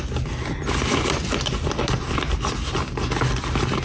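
Paper banknotes being handled and slid into a clear vinyl binder pocket: a scattered run of faint rustles, crinkles and small clicks.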